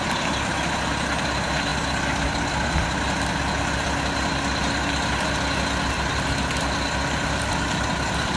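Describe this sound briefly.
Hino heavy truck's diesel engine running steadily under load as it pulls a trailer carrying a 7.8 m catamaran up a boat ramp.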